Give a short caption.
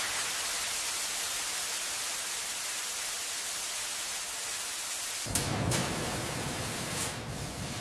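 Steady rushing hiss.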